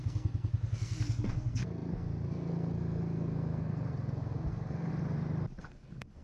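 Four-wheeler (ATV) engine idling with a fast, even putter, then pulling away and running steadily. It cuts off suddenly about five and a half seconds in, leaving light scattered knocks and scuffs.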